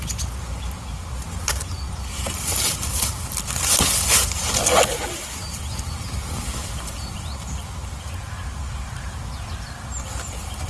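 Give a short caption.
A stick prodding through dead leaves and loose bones: scattered rustles with a few sharp clicks and taps.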